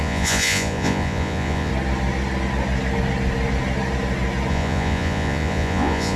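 Washing machine running with a steady low hum. A sharp clatter about half a second in is the loudest sound, with a fainter click just after it.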